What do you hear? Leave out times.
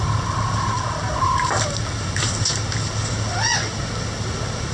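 Chickens in a coop calling.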